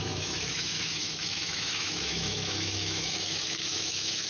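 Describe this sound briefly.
Water spraying from a garden hose onto wet paving stones.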